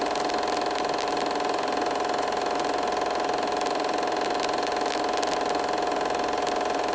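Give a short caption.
Super 8 film projector running: a steady mechanical whir and clatter over a constant hum.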